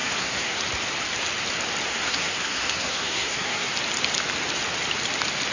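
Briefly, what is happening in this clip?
Steady rain falling through a conifer forest: an even hiss with scattered single drops ticking onto leaves and branches, a couple of them sharper.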